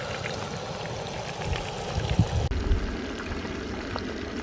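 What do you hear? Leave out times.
Oil sizzling steadily as breaded fish fillets fry in a cast iron skillet on a camp stove.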